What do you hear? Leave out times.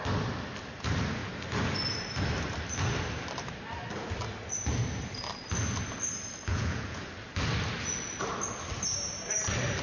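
Basketball being dribbled on a hardwood gym floor, repeated bounces echoing in the large hall.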